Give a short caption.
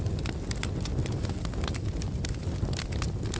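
Fireplace fire crackling, with irregular sharp pops over a steady low rumble.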